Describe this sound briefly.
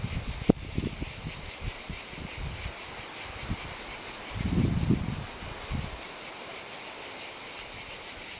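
Cicada orni cicadas singing.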